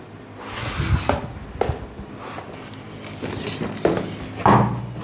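Clear plastic blister packaging of a screwdriver set being handled: short rustles with four sharp clicks and knocks, the loudest near the end.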